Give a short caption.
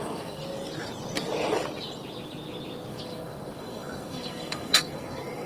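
A metal spatula stirs sugar syrup in a large aluminium wok, making soft sloshing swishes, with a few sharp clinks as it strikes the pan.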